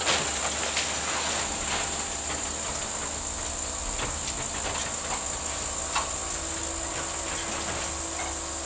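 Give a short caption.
Link-Belt 160X tracked excavator running steadily as its bucket and thumb tear apart a wood-frame house, with wood and debris cracking and crashing.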